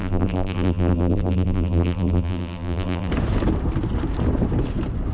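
Wind buffeting the microphone, with irregular knocks and rattles as a HECHT 59399 Army electric ATV jolts over rough ground on its very stiff suspension. The electric quad's motor itself makes no sound that stands out.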